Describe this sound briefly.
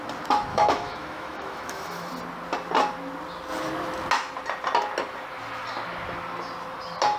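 Irregular sharp metallic clinks and knocks, about a dozen, some ringing briefly, from hands and tools handling the scooter's kickstarter shaft and transmission-cover parts while the shaft is oiled.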